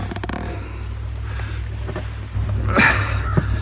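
Wind rumbling on a phone microphone with faint handling noise and clicks, and one short loud burst of handling noise about three seconds in, as a heavy catfish is lifted on a fish grip.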